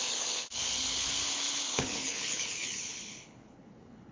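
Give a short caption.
Electric drill drilling out a stripped star-head screw in a plastic fan housing.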